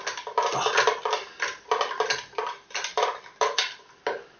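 Long bar spoon stirring ice in a glass jug of blended mango and red wine: a quick run of clinks of spoon and ice against the glass, stopping shortly before the end.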